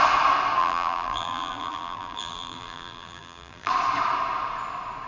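Racquetball struck hard with a racquet twice, about four seconds apart. Each crack rings out with a long echo that fades slowly in the enclosed court. Between the shots come short high squeaks, like shoes on the hardwood floor.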